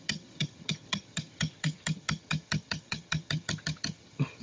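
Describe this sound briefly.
Small hatchet striking in quick, even blows.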